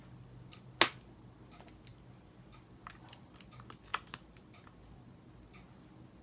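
Makeup being handled: a sharp click about half a second in, then several lighter clicks and taps between about two and a half and four seconds in, such as cosmetic cases and applicator caps being opened, closed and set down, over a faint steady hum.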